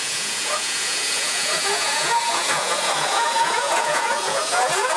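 GWR 14xx class 0-4-2T tank locomotive No. 1450 standing in steam and letting off steam with a loud, steady hiss.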